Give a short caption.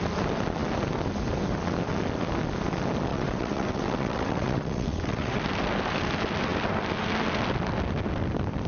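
DJI Phantom 2 quadcopter's motors and propellers whirring steadily in flight, heard from the GoPro mounted on the drone, with wind rushing over the microphone.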